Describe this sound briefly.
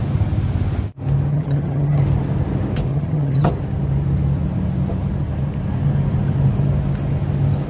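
Steady low rumble of street traffic, with a few sharp knocks of a cleaver chopping roast duck on a chopping board.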